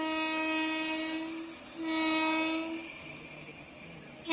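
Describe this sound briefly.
Locomotive horn of an oncoming Indian Railways express train, sounded in about six blasts.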